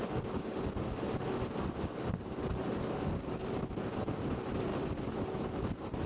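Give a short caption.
Open tour boat running fast on a river: the rush of water from its wake and wind buffeting the microphone.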